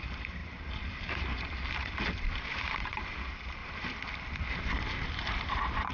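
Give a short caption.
Small sailboat sailing fast in strong wind: steady wind buffeting the microphone over water rushing along the hull, with scattered slaps and knocks of spray and chop.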